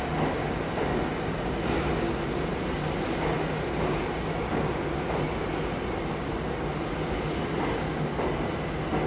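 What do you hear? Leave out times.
R62A subway train on the (1) line moving along an underground station platform: a steady rumble of wheels and motors, with a held low hum throughout, echoing in the station.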